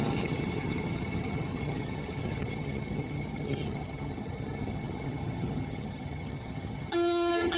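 Bus horns honking over the low running of coach diesel engines: a short toot just after the start, a faint one about three and a half seconds in, and a loud double blast about seven and a half seconds in.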